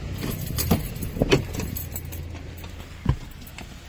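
Keys jangling, with several knocks and clicks from a person getting into a car, and a single dull thump about three seconds in.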